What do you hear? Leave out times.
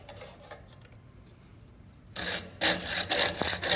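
Jeweler's saw blade cutting through thin copper sheet on a wooden bench pin, in quick rasping up-and-down strokes.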